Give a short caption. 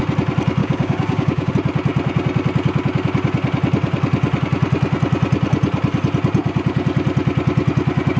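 Small engine of a motorized outrigger boat running steadily under way, a fast, even pulsing beat.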